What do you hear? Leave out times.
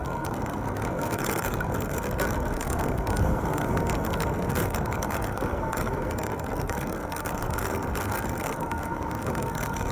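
Electric bike riding along a rough paved road: a steady rumble of tyre, road and wind noise with scattered knocks and rattles from bumps, and a thin steady whine throughout.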